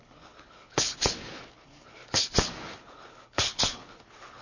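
Punches smacking into focus mitts in 1-2 combinations, a jab then a right: sharp paired smacks, three pairs about every second and a quarter, with another pair starting at the very end.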